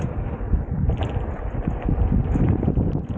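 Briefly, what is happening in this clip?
Wind buffeting the microphone over a steady low rumble of tyres on a sandy dirt track, with frequent small knocks and rattles as an electric off-road scooter rides over the bumpy surface.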